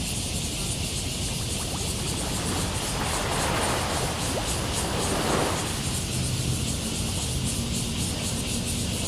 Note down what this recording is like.
On the river bank, Upcoming typhoon, Cicadas cry, Sound tide, Aircraft flying through, Zoom H2n MS+XY